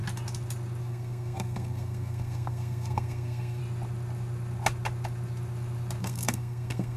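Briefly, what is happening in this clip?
Scattered sharp plastic clicks and taps as an Acer Aspire A314-32 laptop's bottom case is handled and its hard-drive access cover is worked loose and removed, over a steady low hum.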